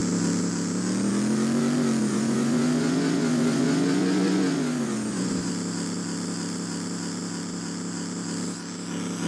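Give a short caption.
Simulated RC-car engine sound from an Arduino-based sound kit played through a small speaker, with a 3 W amplifier behind it.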